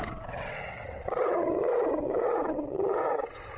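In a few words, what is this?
dog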